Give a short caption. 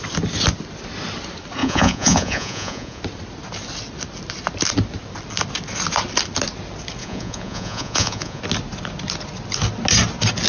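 Scissors snipping through adhesive tape while the tape is handled and pressed down: a scattered run of short, sharp snips and crackles.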